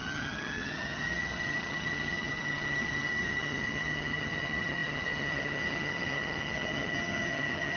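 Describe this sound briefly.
M7 electric multiple-unit train accelerating.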